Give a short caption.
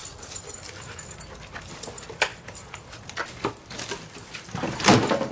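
Footsteps crunching and scraping over a floor littered with broken plaster, paper and boards: scattered crackles and clicks.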